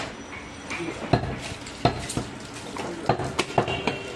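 A butcher's knife cutting mutton off a goat's leg on a wooden log chopping block: a series of irregular sharp knocks as the blade strikes the wood and the meat is handled.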